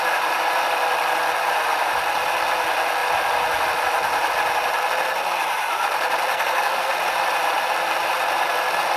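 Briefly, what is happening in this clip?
Small electric drive motors and gearing of a tracked FPV rover running, picked up close by its onboard camera.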